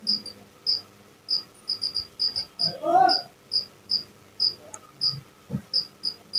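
A cricket chirping steadily in the background: short high chirps about two a second, some coming in quick pairs or triples.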